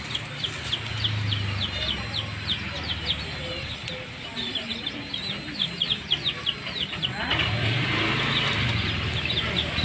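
A bird chirping in quick runs of short, high, falling notes, pausing about six and a half seconds in and starting again near the end, over a low background hum.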